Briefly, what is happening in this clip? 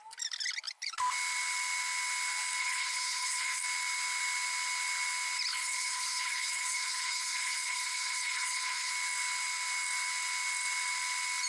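Metal lathe turning a carburettor top held in an aluminium fixture, giving a steady high-pitched whine with one strong tone.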